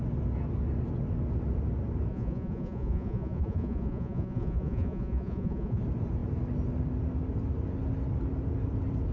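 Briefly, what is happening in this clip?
Steady cabin noise of a Boeing 737 MAX 9 descending, heard from a window seat over the wing: a loud, even rumble of airflow and its CFM LEAP-1B engines.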